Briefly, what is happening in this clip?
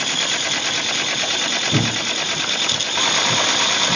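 Mamod Quarry live steam locomotive running in steam with its driving wheels spinning freely on blocks, its cylinders exhausting in a fast, even chuffing over a steady hiss.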